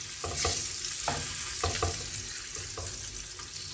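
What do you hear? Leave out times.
Scored boiled eggs frying in turmeric oil in a nonstick pan: a steady sizzle, broken by a metal spoon knocking and scraping against the pan several times as the eggs are turned.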